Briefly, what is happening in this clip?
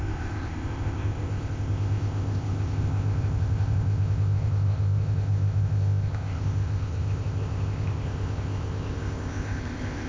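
Massey Ferguson 5610 tractor's four-cylinder diesel engine running, heard from inside the cab, its low, steady note swelling and easing off several times.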